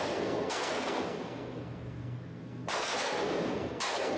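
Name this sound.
pistol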